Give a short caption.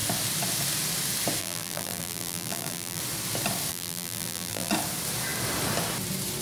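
Grated radish sizzling in a nonstick kadai while a spatula stirs it, with short scrapes and taps against the pan now and then. The sizzle is the radish's own water cooking off.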